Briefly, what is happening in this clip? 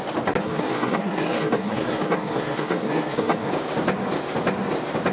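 National Machinery 1/4-inch (6 mm) five-station cold nut former running: a loud, steady, fast clatter of repeated forging strokes as steel wire is fed in and pressed into nuts.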